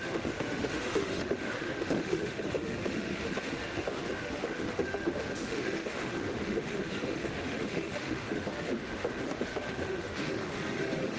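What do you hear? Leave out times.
Loaded coal cars of a BNSF freight train rolling past: a steady rumble with the clickety-clack of wheels over rail joints, and a thin steady high tone over it.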